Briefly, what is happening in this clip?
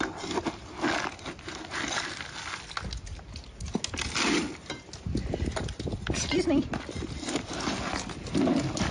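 Zwartbles sheep bleating.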